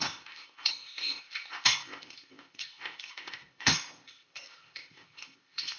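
Cutlery clinking and scraping against a plate while eating, with a few sharp clinks about two seconds apart and many lighter taps between.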